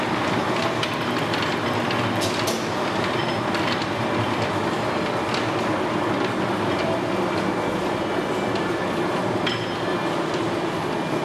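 A 1973 Lodge & Shipley oil-country hollow-spindle engine lathe running under power, its spindle drive giving a steady, even mechanical noise with a few faint clicks.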